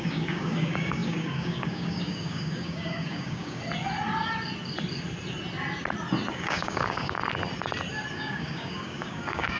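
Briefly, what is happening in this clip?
Small birds chirping over and over in the background above a low steady hum.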